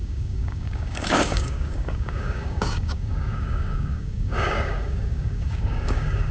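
Low, steady rumble of wind on the microphone, with a short sharp noise about a second in, a lighter one a second and a half later, and a breathy rush about four seconds in.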